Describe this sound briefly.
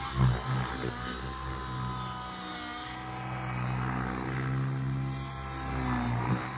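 Goblin RAW 700 nitro RC helicopter's two-stroke glow engine and rotor blades during low, hard manoeuvring flight. The engine note bends up and down with the load.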